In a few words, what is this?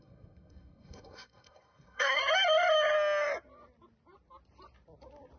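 chicken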